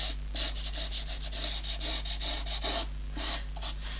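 Felt-tip nib of a Promarker marker rubbing along the edge of an MDF tag in quick, repeated scratchy strokes, several a second, over a low steady hum.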